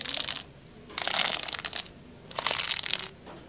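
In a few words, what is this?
vinyl records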